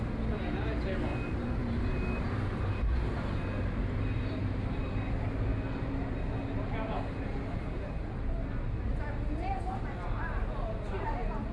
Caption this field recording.
From out of the station platform, Taxi drivers at the outlet to attract guests, Train travel from station, Zoom H4n+ Soundman OKM II